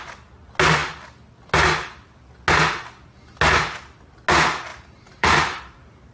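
A baking sheet of piped macaron batter dropped flat onto a countertop seven times, about once a second, each a sharp bang with a short ringing tail: the tray is rapped to knock air bubbles out of the batter.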